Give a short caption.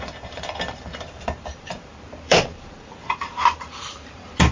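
Small metallic clicks and scrapes of a screwdriver working the screws of a finned aluminium charge-controller case.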